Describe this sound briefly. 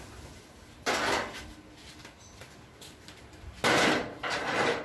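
Sharp clanks and knocks of tools striking a tyre and wheel during tyre work. A few separate knocks come first.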